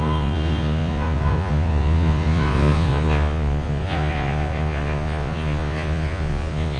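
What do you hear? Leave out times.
Busy road traffic: a steady rumble of engines and tyres.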